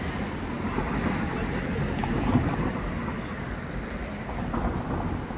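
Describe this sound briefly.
City street traffic at an intersection.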